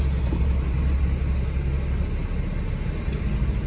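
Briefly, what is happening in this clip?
Suzuki Cultus engine idling steadily at about 1100–1200 rpm, heard from inside the cabin as a low, even sound. The idle is sitting higher than the owner wants, which the mechanics put down to a worn ("cut") throttle body.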